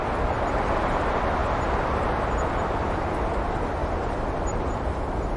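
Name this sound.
wind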